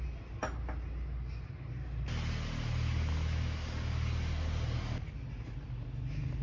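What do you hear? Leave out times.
Outdoor background noise: a steady low rumble.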